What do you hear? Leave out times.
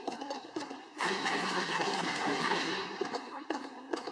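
A large group of drummers playing fast, dense drumming in a big sports hall.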